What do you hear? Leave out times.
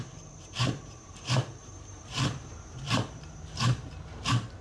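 Cleaver chopping lemongrass and green chili on a round wooden chopping block.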